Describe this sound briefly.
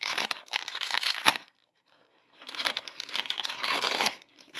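Doritos snack bags crinkling and rustling as they are handled and torn open, in irregular bursts with short pauses.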